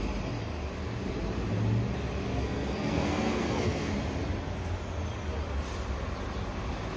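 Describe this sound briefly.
City street traffic noise, steady and moderate.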